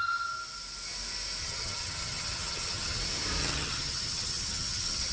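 Cockerill 18-ton vertical-boilered steam shunting locomotive moving off slowly: a steady steam hiss from the open cylinder drain cocks over a low running rumble. A short high-pitched squeal sounds for about a second right at the start.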